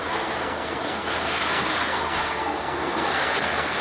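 Skis scraping and hissing on snow as a skier carves turns through slalom gates, swelling in the middle and again near the end.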